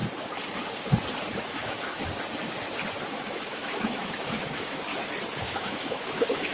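Shallow river water running and splashing over stones, with a few short, sharp clicks and scrapes from knives scaling and cleaning fish at the water's edge.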